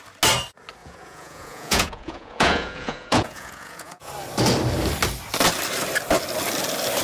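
Skateboard on concrete: sharp snaps and clacks of tail pops and wheels landing, in short bursts that cut off abruptly, then a steady rolling and scraping of wheels and trucks with more clacks.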